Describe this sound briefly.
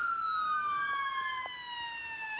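Fire engine siren approaching through traffic. It sounds long falling wails.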